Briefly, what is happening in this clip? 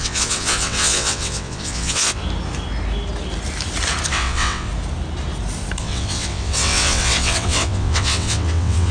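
Paper bag and candy wrappers crinkling and rustling as sweets are packed into a kraft paper treat bag, in irregular crackles.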